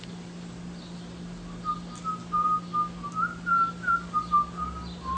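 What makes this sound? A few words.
whistling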